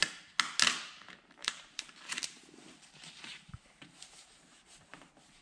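Black tint vinyl film being smoothed onto a car's tail light by hand and with a plastic squeegee: irregular rubbing, scraping and crinkling of the film, loudest about half a second in.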